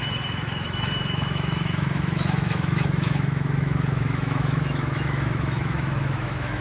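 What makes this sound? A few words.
engine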